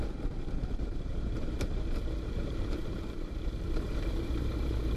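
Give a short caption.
Flexwing microlight's engine and propeller running at low power through the final approach, touchdown and landing roll, with heavy wind noise on the open-cockpit microphone.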